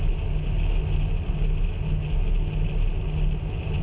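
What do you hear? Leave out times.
Lockwood AirCam's twin engines and propellers running steadily in flight.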